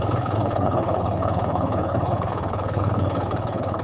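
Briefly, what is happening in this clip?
A tractor engine runs steadily. The engine sound is dubbed over the toy tractor footage.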